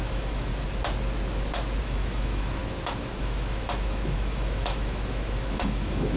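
Computer mouse clicking as a web page is scrolled down: about eight sharp, single clicks, roughly one a second and unevenly spaced.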